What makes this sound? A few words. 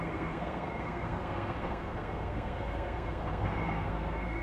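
reverse alarm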